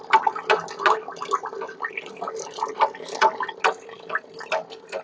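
Crown wheel and pinion of a Swaraj 735 FE tractor's differential turning in oil as the rear wheel is turned, heard close up among the gears. The oil churns and splashes with irregular clicks and knocks over a steady hum. This is the noise complained of from the rear wheel, its cause not yet found.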